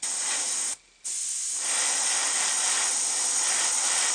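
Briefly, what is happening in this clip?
Gravity-feed airbrush spraying thinned acrylic paint.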